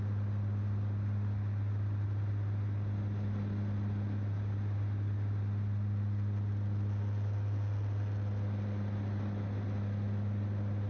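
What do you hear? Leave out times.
Cabin sound of a DHC8-Q400 turboprop at takeoff power, through the takeoff roll and into the climb: a steady low propeller drone.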